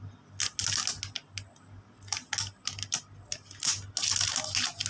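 Plastic packaging crinkling and crackling as it is handled, in three short spells of sharp crackles, from a screen cleaning kit packet and a USB LED light's plastic sleeve.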